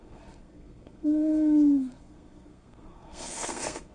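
A person eating noodle soup: a short, slightly falling hummed "mmm" with the mouth full about a second in, then a long, noisy slurp of noodles near the end.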